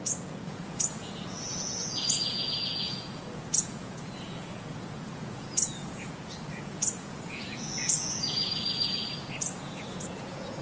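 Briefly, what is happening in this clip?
Birdsong.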